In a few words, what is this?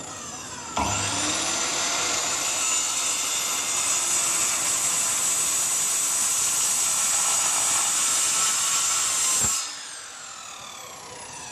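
circular saw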